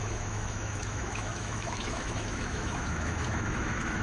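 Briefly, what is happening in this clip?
Steady high insect trill.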